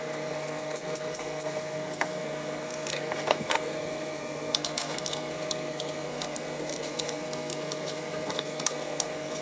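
A wrench working the starter-generator mounting bolts on a Club Car DS gas golf cart as they are tightened down: scattered sharp metal clicks and taps, bunched in a few quick clusters, over a steady low hum.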